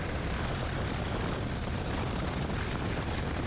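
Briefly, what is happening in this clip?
Go-kart engine running hard at speed, heard from on board the kart; the sound dips briefly a few times along the way.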